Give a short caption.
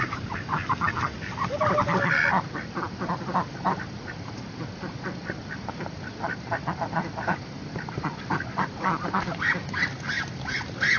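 A flock of domestic ducks quacking.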